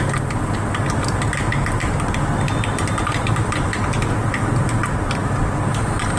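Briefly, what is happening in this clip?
Mustard seeds, urad dal and cumin crackling in hot oil in a small kadai for a tempering: a scatter of sharp pops that grows busier.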